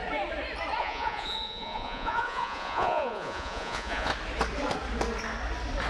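Basketball bouncing on a gym floor, with a run of sharp thuds about three a second near the end, under scattered shouting voices echoing in a large hall.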